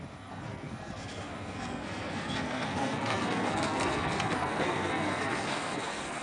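Narrow-gauge steam tank locomotive 99 1771-7 rolling slowly past at close range: a rumble of wheels and running gear that grows louder as it draws level, loudest a little past the middle, then eases slightly.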